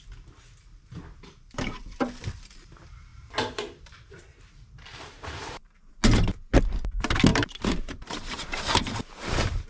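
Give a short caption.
A string of separate thuds, knocks and rustles from gear being handled and loaded into a pickup truck, with door-like thunks among them.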